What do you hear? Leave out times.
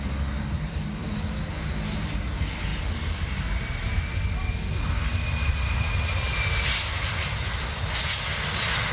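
Boeing C-17 Globemaster III's four Pratt & Whitney F117 turbofan engines running as it lands and rolls out on the runway.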